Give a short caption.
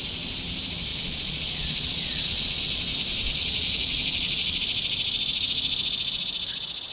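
Dense chorus of summer insects.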